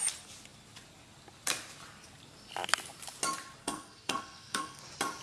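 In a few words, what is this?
vegetable peeler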